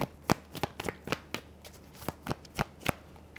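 Tarot deck shuffled by hand: a quick, irregular string of short card taps and slaps, about four a second.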